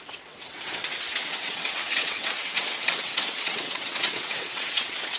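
Dry fallen maple leaves rustling and crackling in a dense patter of small ticks, growing busier about half a second in.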